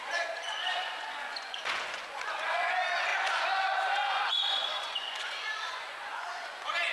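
Players' shouts and calls echoing in a large gymnasium, loudest in the middle, with short sneaker squeaks on the wooden court and a sharp thump about one and a half seconds in.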